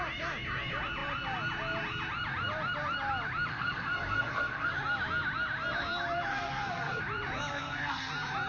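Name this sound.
siren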